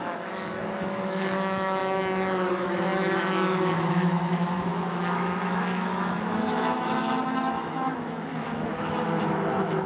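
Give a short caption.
Race car engines running hard on a short oval track.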